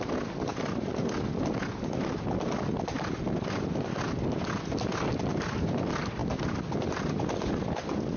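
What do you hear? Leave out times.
Horse's hooves striking a gravel road in a steady, rapid run of hoofbeats, heard from the saddle.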